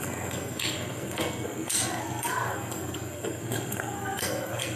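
Two people chewing and eating momos, with several sharp wet clicks and smacks from their mouths over a steady low hum and a faint high whine.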